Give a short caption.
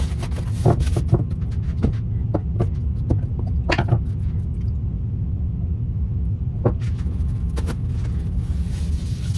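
A rag rubbing wood stain onto a carved wooden board in patches of soft hiss, with the drop cloth rustling and scattered small knocks, all over a steady low hum.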